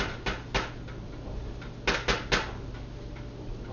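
Knocking at a door: three quick knocks, then three more about two seconds later.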